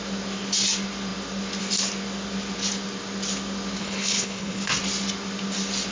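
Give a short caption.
Bare feet smearing paint across stiff paper laid over a plastic floor sheet.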